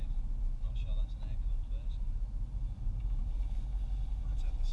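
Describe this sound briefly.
Car interior noise while driving: a steady low rumble of engine and road, heard from inside the cabin.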